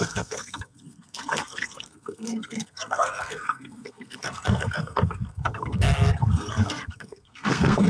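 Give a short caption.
Seawater sloshing and lapping against a small wooden boat's hull in uneven surges, with irregular splashes.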